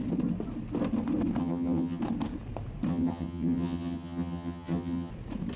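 A cloth rubbing and wiping over the plastic motor housing of a Lasko pedestal fan, with uneven scrubbing and several sharp knocks and clicks as the hands handle the housing.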